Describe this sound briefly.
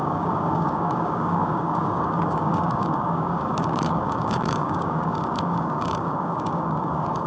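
Ford Mondeo Mk3 heard from inside the cabin, its engine running at a steady pitch with a constant hum.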